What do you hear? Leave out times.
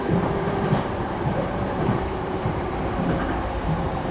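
Cabin running noise of a JR E233-5000 series electric train: a steady rumble of wheels on rail, broken by a few sharp clicks.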